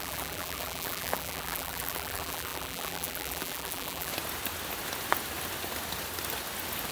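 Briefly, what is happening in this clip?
Steady rain falling on forest leaves and undergrowth: an even hiss with many separate drops striking nearby leaves, a few louder than the rest.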